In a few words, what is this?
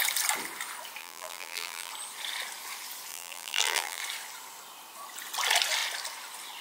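water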